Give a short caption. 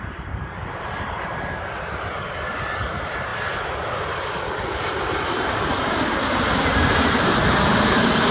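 Boeing 717's two rear-mounted Rolls-Royce BR715 turbofans on final approach, passing low overhead.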